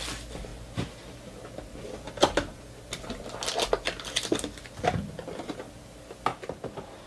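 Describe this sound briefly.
Cardboard box of Elements football trading cards being opened and its packaging handled: irregular crinkling, tearing and rustling with small clicks and a few louder knocks.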